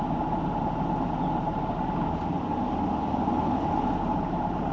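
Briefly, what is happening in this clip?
Car driving: steady engine and road rumble with a constant mid-pitched hum, no distinct events.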